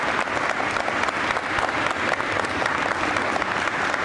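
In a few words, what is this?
applause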